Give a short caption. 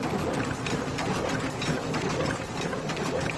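OCS12 paper cup forming machine running a test batch of 6 oz cups: a loud, steady mechanical clatter made of many rapid clicks.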